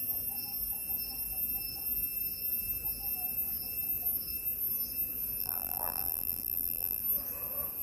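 Outdoor ambience: a steady low rumble under a steady high insect drone, with faint repeated chirps through the first half and a short animal call about five and a half seconds in.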